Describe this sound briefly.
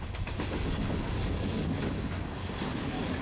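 Freight cars of a long mixed freight train rolling past: steel wheels clacking on the rails over a steady, loud rumble.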